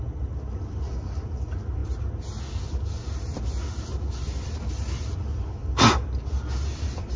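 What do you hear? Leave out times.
Chamois-covered foam applicator wiping over a leather car seat: a soft, repeated rubbing as a ceramic coating is spread.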